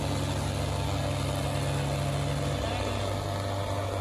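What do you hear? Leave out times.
Two tractors' diesel engines running hard under load as they pull against each other in a tractor tug-of-war.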